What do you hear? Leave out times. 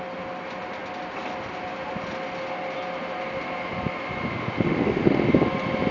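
Siemens Hellasprinter (OSE class 120) electric locomotive passing at low speed, its electric drive giving a steady whine of several tones that slowly grows louder as it approaches.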